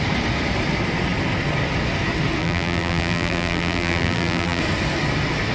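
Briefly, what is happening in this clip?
Model train running on the layout's track: a steady rumble and hiss with no distinct events.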